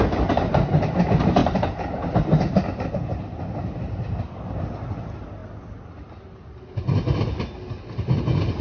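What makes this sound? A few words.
train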